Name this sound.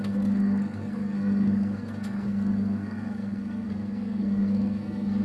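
lathe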